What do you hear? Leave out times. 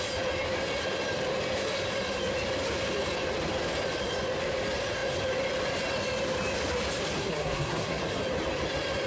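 Freight train's hopper and gondola cars rolling steadily past: a continuous rumble and clatter of steel wheels on rail, with a steady high tone held throughout.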